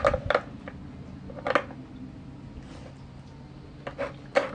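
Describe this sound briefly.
Hard plastic puzzle-feeder cups and bowl knocking and clattering as a dog noses and pushes them on paving stones. The clicks come in three bunches.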